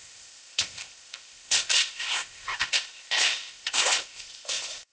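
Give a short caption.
Irregular series of sharp knocks and clicks, like hand work with tools or materials.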